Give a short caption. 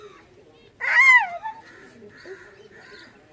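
Fancy pigeons cooing softly.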